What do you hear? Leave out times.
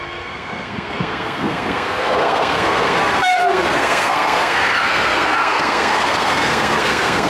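Double-deck regional electric train passing close by at speed.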